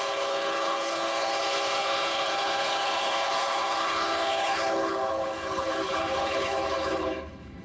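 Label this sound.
train horn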